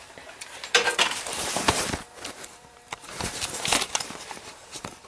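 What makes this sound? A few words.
handling noise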